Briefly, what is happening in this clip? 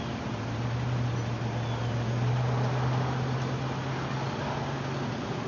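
Road traffic moving across a railroad crossing: cars and an SUV driving over the tracks.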